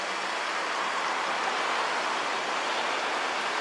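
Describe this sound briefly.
Busy city-street traffic with buses running.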